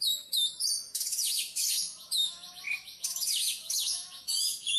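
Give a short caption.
Oriental magpie-robin (kacer) singing hard: a fast, varied stream of high chirps, whistles and trills with hardly a break.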